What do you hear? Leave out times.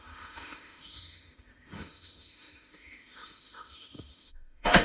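Woodland birds calling and singing throughout, with faint steps on the forest floor.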